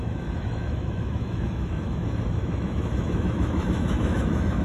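Freight train's tank cars and covered hopper cars rolling past close by, their steel wheels running on the rails in a steady, loud noise.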